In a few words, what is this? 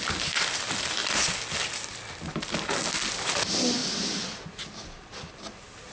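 plastic packaging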